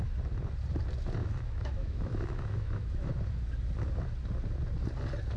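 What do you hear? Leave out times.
Daihatsu Feroza 4x4 driving along a rough dirt track, a steady low engine and road rumble with wind buffeting the microphone. Frequent small knocks and rattles come from the body and the bumpy ground.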